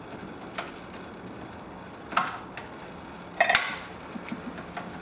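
Locking pliers clicking and clacking against a metal hose clamp on a water pump hose: a few light clicks and two louder metallic clacks just over a second apart.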